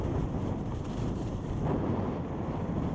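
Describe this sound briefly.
Wind rushing over the microphone of an action camera worn by a skier going downhill: a steady, loud, low rush.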